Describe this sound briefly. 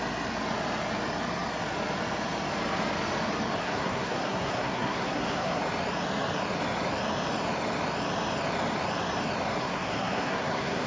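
Hand-held MAPP gas torch flame hissing steadily while it heats a steel part toward bluing temperature. The pitch of the hiss wavers slowly as the flame is moved.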